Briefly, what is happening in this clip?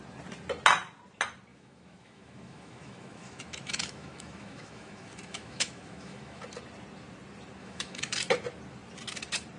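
Chopped ingredients (ginger slices, onion chunks) being dropped and pushed by hand into a blender jar, giving scattered knocks and clinks against the jar.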